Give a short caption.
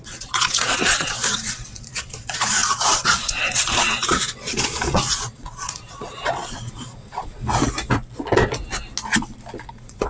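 Shrink-wrapped cardboard hobby boxes of trading cards being handled and stacked on a table.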